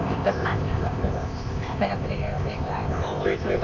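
Indistinct voices of people talking over a steady low rumble of road traffic.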